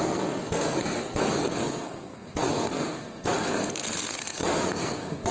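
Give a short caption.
Aerial fireworks bursting overhead in quick succession.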